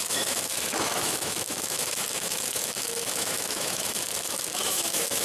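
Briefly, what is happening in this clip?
Garlic fried rice sizzling quietly on a hot steel teppanyaki griddle, with a few sharp clicks of utensils.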